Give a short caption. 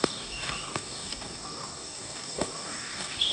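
Steady, high-pitched drone of insects, with many birds chirping and calling throughout and a few sharp clicks.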